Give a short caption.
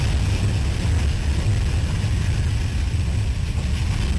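Heavy, steady low rumble of a train at a derailment, heard from the locomotive.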